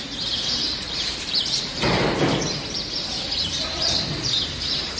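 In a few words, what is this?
sack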